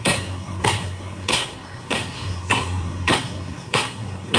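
A digging tool chopping into the ground with eight steady, evenly spaced blows, a little under two a second, cutting through soil and a tree root.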